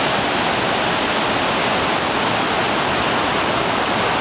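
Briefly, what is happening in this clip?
Rushing water of the Cola de Caballo mountain waterfall and the rocky stream below it, a steady, loud roar that doesn't change. The flow is high with spring snowmelt.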